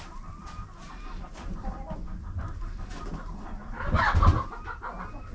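Soft clucking calls of a brooding turkey hen on a straw nest, with light rustling of the straw and a louder, noisier rustle about three and a half seconds in.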